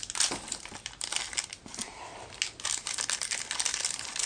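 Thin clear plastic packaging bag crinkling and crackling in irregular spurts as hands work it open to take out a Beyblade part.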